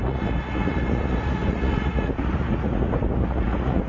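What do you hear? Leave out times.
Wind buffeting the microphone of a camera held out of a moving car, over steady road and engine noise.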